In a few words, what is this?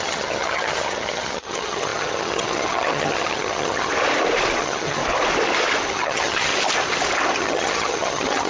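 stream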